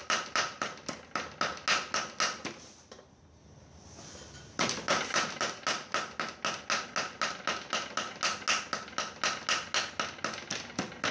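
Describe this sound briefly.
A kitchen knife mincing small fish on a round wooden chopping block.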